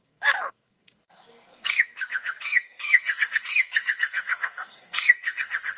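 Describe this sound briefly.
Grey francolin calling. Two single notes slide downward.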